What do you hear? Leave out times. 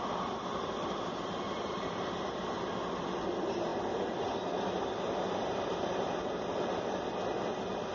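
LA Metro Red Line subway train running at speed through a tunnel, heard from inside the car: steady loud running noise.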